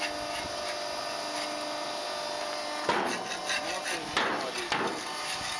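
Machinery of a plaster panel making plant running with a steady hum, and in the second half three loud knocks with some clatter.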